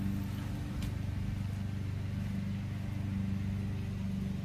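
Steady low motor hum, even in pitch and level, with a faint click about a second in.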